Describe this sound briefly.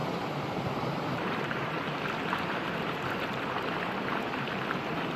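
Steady rushing noise of flowing water.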